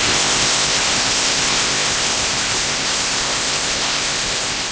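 Loud, steady static hiss like an untuned analog television, fading out near the end.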